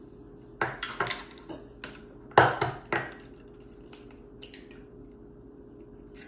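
Eggs being cracked by hand, with sharp knocks and clinks of eggshell against glass bowls: a cluster about half a second in, a louder one about two and a half seconds in, then a few light clicks as a shell is pulled apart. A faint steady hum underneath.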